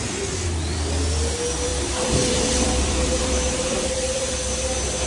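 Car-wash machine motor running with a steady whine that rises in pitch about half a second in and then holds, over a low rumble and hissing spray, with a single knock midway.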